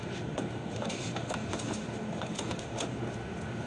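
A run of sharp, light clicks and small rattles, about seven in three seconds, as hands work the controls and switches on a Honda PCX 160 scooter's handlebar.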